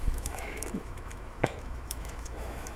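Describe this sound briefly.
Eating snow crab with the fingers: small wet clicks and crackles as meat is pulled from the shell, and chewing.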